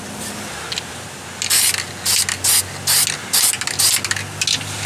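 Aerosol spray-paint can giving about eight short hissing squirts, starting a couple of seconds in. The paint marks the driveshaft and pinion flange so they can be lined up again on reassembly.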